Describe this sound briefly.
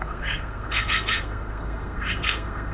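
Mouth sounds of chewing a sticky licorice Mentos: a few short, soft wet clicks in quick little groups, over a steady low hum.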